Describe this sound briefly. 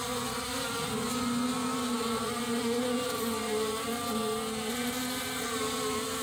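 Honeybee colony buzzing at an opened hive: a steady hum of many wingbeats that wavers slightly in pitch.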